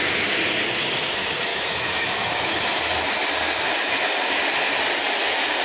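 Container wagons of a freight train passing at speed: a steady noise of wheels running on the rails.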